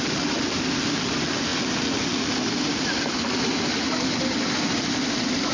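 Steady rushing and splashing of water, an even noise with no breaks.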